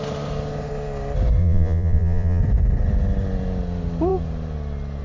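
Suzuki GSX-R sport bike engine running under the rider while riding. It holds steady, grows louder with a heavy low rumble from about a second in, then eases off again.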